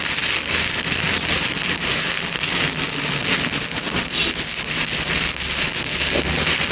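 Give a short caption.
Stick-welding arc burning on a steel pipe joint: a steady, dense crackling sizzle from the flux-coated electrode, unbroken throughout.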